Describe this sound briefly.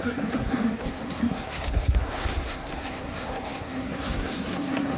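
Packaging of a phone case being handled: scattered rustling, scratching and small taps of cardboard and plastic, with a few low thumps on the table.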